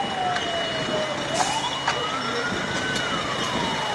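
Fire engine siren wailing slowly: its pitch falls, climbs back up over about a second and a half, then falls again. A steady high tone runs beneath it.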